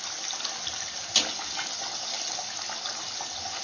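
Modaks deep-frying in hot oil in a kadai, a steady sizzle with fine crackling. One sharp clink about one and a half seconds in, as the wire strainer works in the pan.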